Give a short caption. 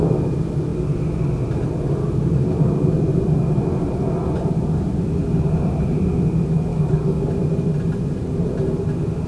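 Air conditioner's outdoor fan unit running with a steady low hum.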